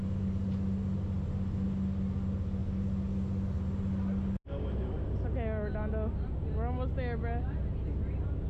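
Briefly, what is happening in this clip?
Coast Guard boat's engines running at speed: a loud, steady low drone heard from inside the cabin, with voices faint beneath it.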